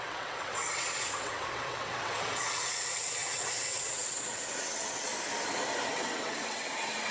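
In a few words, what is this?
diesel train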